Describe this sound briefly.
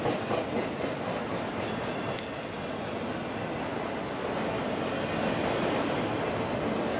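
Freight train of enclosed autorack cars rolling past at speed: a steady rumble of steel wheels on rail with a rhythmic clickety-clack as the trucks cross the rail joints.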